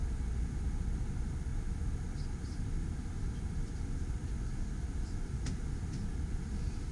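Steady low rumble inside a standing train carriage, with one sharp click about five seconds in.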